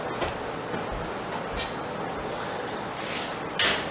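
A few faint clicks and one sharp knock just before the end, from a microwave's metal wall-mounting plate being handled and fixed against the wall.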